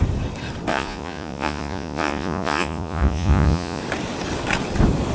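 Wind buffeting the microphone, with a series of short scraping clicks at irregular intervals of roughly half a second.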